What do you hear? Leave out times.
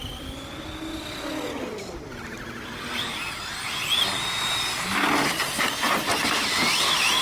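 Radio-controlled cars being driven hard, their motors whining and rising and falling in pitch as they speed up, slow and pass by.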